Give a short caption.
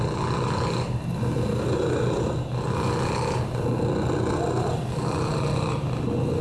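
Domestic cat purring steadily.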